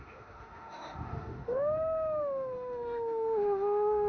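Bamboo flutes on a Vietnamese flute kite (diều sáo) sounding in the wind. A faint steady high tone is joined, a little under two seconds in, by a louder, lower tone that scoops up, swells, and then slowly slides down in pitch as the wind eases.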